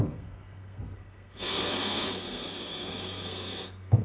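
A hiss lasting a little over two seconds, strongest in its first half second, at a fitting of a freshly pressurised compressed-air line during a leak check, with a handling knock near the start and another near the end.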